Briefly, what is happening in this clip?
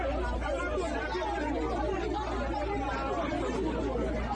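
A crowd of people talking and calling out at once, a steady babble of many overlapping voices, with a steady low hum underneath.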